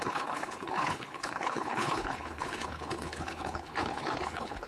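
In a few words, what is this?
cart wheels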